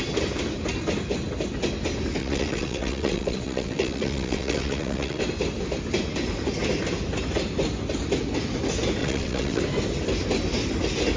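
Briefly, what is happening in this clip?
A freight train's cars rolling past: a steady rumble of steel wheels on the rails, with a constant patter of clicks from the wheels over the rail joints.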